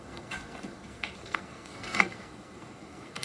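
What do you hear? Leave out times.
Pieces of cornbread set down on a pewter plate.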